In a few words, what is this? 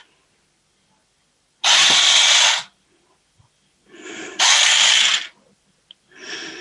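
toy robot motor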